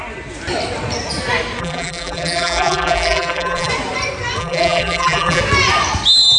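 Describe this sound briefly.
A basketball bouncing on a hardwood gym floor, with voices carrying through a large, echoing gym.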